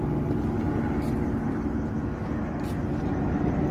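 Steady low mechanical hum holding an even pitch, with a couple of faint clicks.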